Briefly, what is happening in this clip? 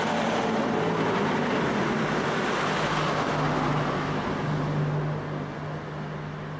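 A motor vehicle driving past on the street.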